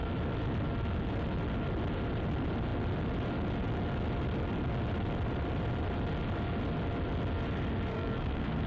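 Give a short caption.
RC airplane's motor and propeller heard from an onboard camera: a loud, steady whine at an almost constant pitch over heavy rushing wind noise.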